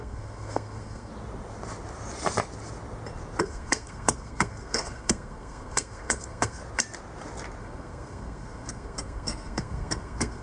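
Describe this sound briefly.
Hatchet chopping a cherry plum spoon blank held on end against a wooden chopping block.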